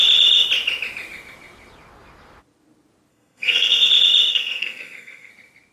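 Electric apartment doorbell ringing twice, about four seconds apart. Each ring is a high trilling chime that starts suddenly and fades away over about two seconds.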